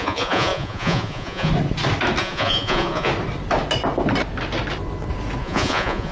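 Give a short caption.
Cutlery and crockery clinking and clattering at a dinner table: a string of short knocks and clinks, a few of them ringing briefly, as spoons and plates are handled.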